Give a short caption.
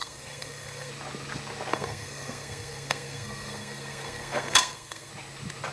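Softball bat hitting pitched balls.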